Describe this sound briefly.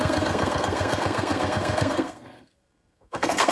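Domestic sewing machine free-motion quilting at a steady fast speed, a constant motor whine over the rapid chatter of the needle.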